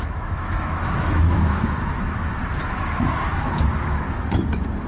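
A few light clicks and knocks of plastic parts as a car's fuel pump module is handled in the fuel tank opening, with one sharper knock near the end, over a low steady background rumble.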